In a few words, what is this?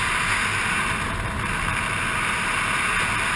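scooter wind noise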